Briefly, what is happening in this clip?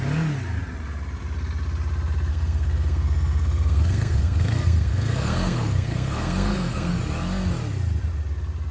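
2018 Kawasaki Ninja 400's parallel-twin engine starting and settling into a steady idle, a cold start after sitting through a long winter.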